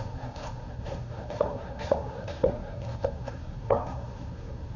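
Chef's knife slicing carrot into julienne strips on a wooden butcher-block cutting board. Each stroke ends in a short knock of the blade on the board, five clear knocks spaced about half a second apart, the last about four seconds in, with fainter taps between.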